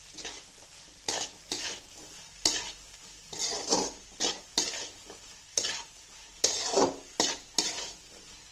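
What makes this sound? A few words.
stir-frying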